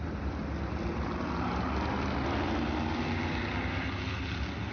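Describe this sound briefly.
A pack of dirt-track Midwest Modified race cars racing, their V8 engines running loud and steady. The pitch rises and falls as the cars accelerate down the straights and back off into the turns.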